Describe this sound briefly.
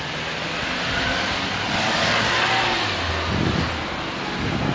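A car passing close by.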